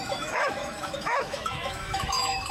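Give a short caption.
Large flock of sheep bleating, many calls overlapping, with neck bells ringing and clanking among them.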